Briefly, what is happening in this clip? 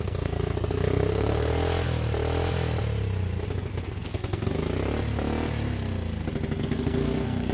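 Small horizontal single-cylinder motorcycle engine, converted to run on gas from a portable-stove canister, running steadily with its pitch drifting a little up and down.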